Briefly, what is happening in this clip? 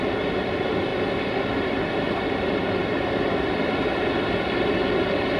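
Electric locomotive easing a passenger train up to the platform and stopping, its equipment giving a steady whine of many even tones over a low rumble.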